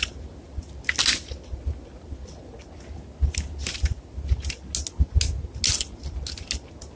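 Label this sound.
twigs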